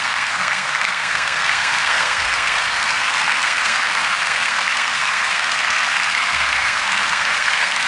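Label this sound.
audience applause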